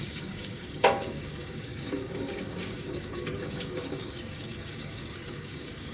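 Tap water running steadily into a stainless steel sink as metal nail tools are rinsed under the stream, with a sharp clink about a second in and a smaller click about four seconds in.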